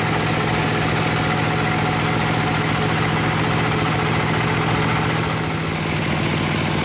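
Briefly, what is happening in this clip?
Vertical bandsaw sawmill running: a steady machine drone with a constant hum.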